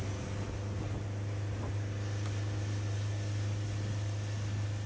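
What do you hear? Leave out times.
Outboard motor of a small aluminium boat running steadily at cruising speed, a constant low drone, with wind buffeting the microphone and water rushing past the hull.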